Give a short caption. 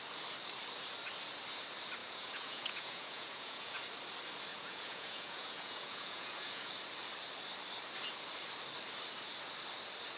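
Insect chorus: a steady, unbroken high-pitched trill.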